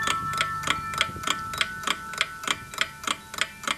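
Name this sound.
ticking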